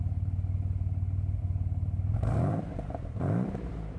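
1983 Nissan 300ZX Z31 engine idling steadily through its new Vibrant muffler and twin exhaust tips, then blipped twice a little past halfway, each rev rising quickly and dropping back to idle, with a third blip starting at the very end.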